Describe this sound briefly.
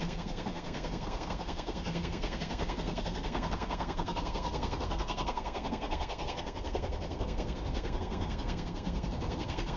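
A narrow-gauge train running steadily, heard from aboard a carriage: a continuous rattle of wheels on rails and carriage, with a dense, fast clatter over a low hum.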